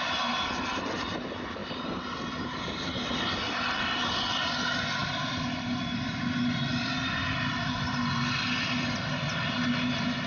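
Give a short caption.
Claas Jaguar 950 forage harvester working under load while chopping grass: a steady engine drone with a high, even whine from the chopper and crop blower.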